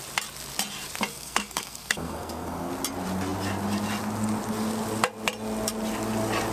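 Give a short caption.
Eggs, cheese and ham sizzling on a flat steel griddle.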